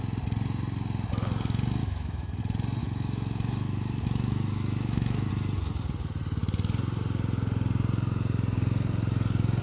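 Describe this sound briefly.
Small Mitsubishi petrol engine running steadily under load, driving the water bike's propeller through a gearbox and chain.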